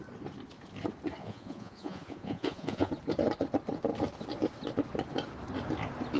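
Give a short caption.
Pigs grunting in a pen, a run of short, irregular grunts.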